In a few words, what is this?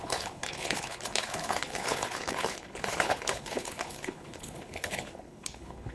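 plastic wrapper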